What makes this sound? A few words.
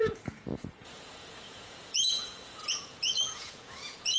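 bird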